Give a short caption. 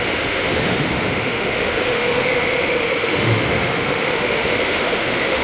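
Electric go-karts running on an indoor track: a steady motor whine with tyre noise that swells and fades as karts pass.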